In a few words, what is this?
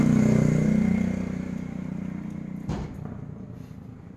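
vehicle engine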